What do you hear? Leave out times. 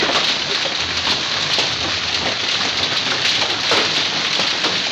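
Hail and heavy rain falling hard on grass, pavement and vehicles, a loud, steady downpour.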